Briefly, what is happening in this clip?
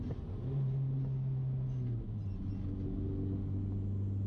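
Turbocharged four-cylinder car engine heard from inside the cabin: idling with a couple of short blips.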